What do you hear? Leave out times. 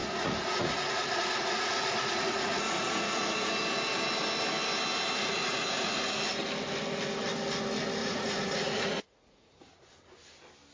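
Bandsaw running and cutting along the top edge of a wooden centreplate case side: a steady motor hum under the noise of the blade in the wood.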